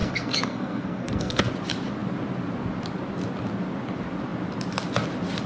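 Kitchen knife slicing green chillies on a wooden cutting board: sharp clicks as the blade strikes the board, coming in uneven bunches, over a steady low background hum.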